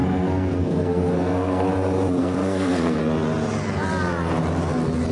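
Motorcycle engine running at steady, unchanging revs, with voices faintly over it.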